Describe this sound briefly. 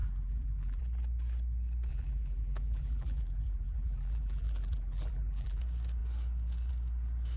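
Sewing scissors snipping again and again through layered, embroidered cotton fabric and its padded backing, trimming along the stitched trim line, over a steady low hum.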